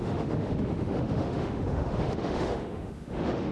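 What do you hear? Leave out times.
Wind buffeting the microphone in gusts, a loud rumbling rush that swells and dies away irregularly.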